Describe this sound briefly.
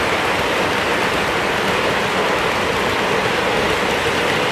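Hornby OO gauge Class 43 HST model train running on the track, its wheels and power car motor making a steady rushing hiss.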